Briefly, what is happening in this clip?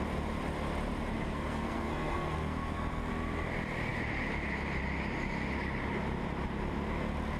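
A rental go-kart's engine running hard, heard from onboard.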